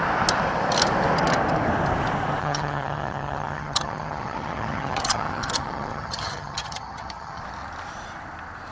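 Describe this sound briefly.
Cars driving past on a highway.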